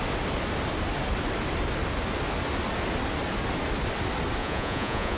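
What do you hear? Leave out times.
Snoqualmie Falls in flood stage, its heavy torrent of water plunging into the pool below with a loud, steady roar.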